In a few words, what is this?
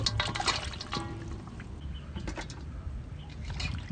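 water splashing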